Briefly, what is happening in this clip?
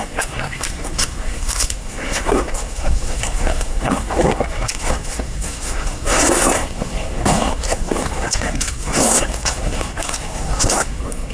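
Close-miked eating of saucy braised beef ribs: repeated biting and chewing of meat pulled off the bone by mouth, with many irregular wet mouth clicks.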